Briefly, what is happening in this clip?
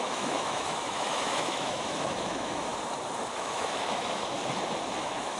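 Sea waves breaking and washing up over a pebble beach.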